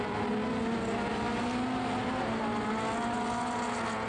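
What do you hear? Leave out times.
A pack of racing touring cars running loud and continuous on a dirt circuit, their engine notes rising and falling as they accelerate and lift through the turns.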